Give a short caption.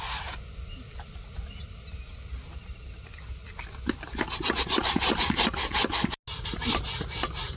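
Vinyl of a deflated inflatable boat swishing as it is shaken out and spread.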